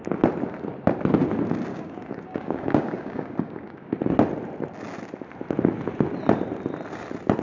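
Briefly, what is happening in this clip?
Fireworks and firecrackers going off all around.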